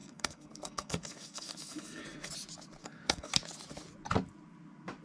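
Plastic shrink wrap crinkling and crackling as fingers pick and tug at it, with several louder crackles in the second half.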